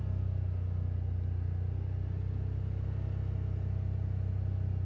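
Side-by-side utility vehicle's engine running steadily as it drives along a dirt trail, heard from the seat as a deep, even drone.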